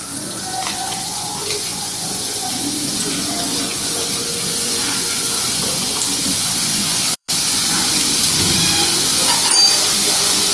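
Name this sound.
deep frying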